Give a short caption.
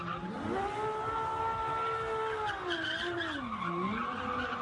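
Car engines and tyres across three cut-together clips. First, a BMW 6 Series coupe does a burnout, its engine held at a steady high pitch while the rear tyres spin and squeal.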